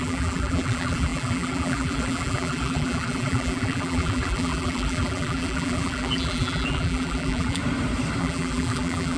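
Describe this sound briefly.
Steady low hum of a running motor vehicle, unchanging throughout.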